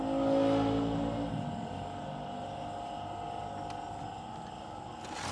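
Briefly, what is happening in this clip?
Steady mechanical hum.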